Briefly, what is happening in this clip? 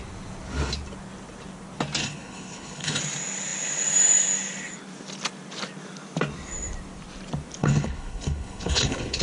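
Irregular knocks, clunks and clicks from a car tire and steel wheel being worked by hand on a homemade manual tire changer, the tire stuck fast on a rusted rim.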